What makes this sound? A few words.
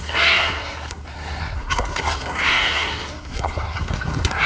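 water splashing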